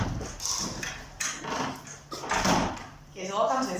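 Indistinct voices of people talking, with a low rumble of movement at the start and one voice clearer near the end.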